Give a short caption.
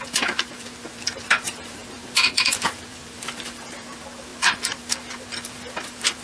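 Ratchet wrench on a swivel-tip extension clicking in short runs and single sharp clicks as it is worked back and forth to loosen the exhaust manifold nuts.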